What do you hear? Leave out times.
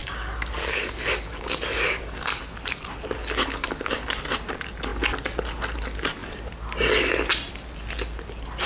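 Close-miked eating sounds: a person biting and chewing curried eggs and chicken taken by hand, with many short wet clicks, over a steady low hum.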